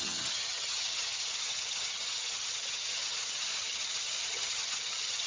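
Slices of raw pork belly sizzling in a frying pan on a portable gas stove: a steady, even hiss.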